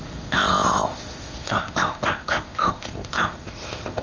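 A child's short drawn-out vocal noise, falling in pitch, about half a second in. It is followed by a quick run of about seven light clinks and scrapes as a metal spoon scoops sugar scrub into a small glass jar.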